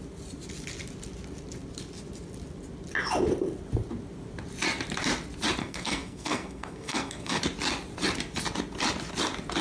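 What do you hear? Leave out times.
Pepper mill being twisted over the dish.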